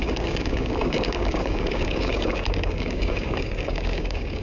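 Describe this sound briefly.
Mountain bike rolling down a rough trail: a steady low rumble with clattering and sharp clicks and knocks from the bike.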